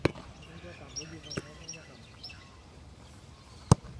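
A football is struck in a goalkeeper drill. There is a sharp thump just after the start as the kicked ball reaches the keeper, a lighter knock in the middle, and the loud thump of a volley kicked from the hands near the end. Birds chirp faintly in between.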